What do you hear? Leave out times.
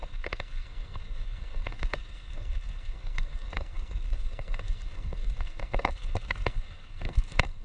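Mountain bike ridden fast down a leaf-covered dirt trail: a steady low wind rumble on the camera with dense, irregular crackling and clattering as the tyres run over the ground and the bike jolts over bumps.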